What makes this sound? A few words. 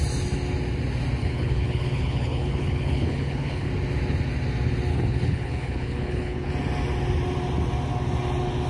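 diesel locomotive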